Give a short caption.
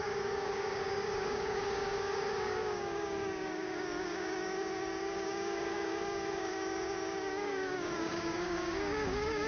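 Diatone 250-size quadcopter's motors and propellers running in flight, heard through its onboard camera.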